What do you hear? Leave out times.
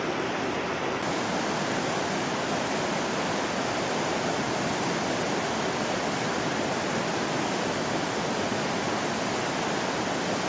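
Creek in flood after heavy rain: fast, muddy water rushing over rocks and through trees, a loud, steady rush.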